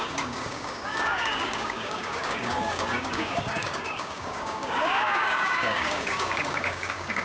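Footballers shouting across an outdoor pitch during an attack, then a loud burst of shouting about five seconds in as a goal is scored.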